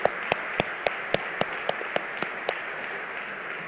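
Audience applauding steadily, with one person's sharp claps close by, about four a second, that stop nearly three seconds in.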